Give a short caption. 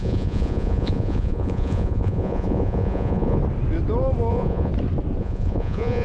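Wind buffeting the microphone while a snowboard slides and scrapes down a snowy slope.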